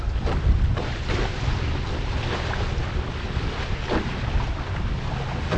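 Wind buffeting the microphone over water rushing and splashing along the hull of a one-person outrigger canoe, with short splashes from paddle strokes and spray about every second or so.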